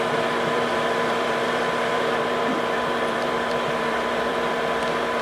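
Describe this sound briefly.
Home-movie projector running.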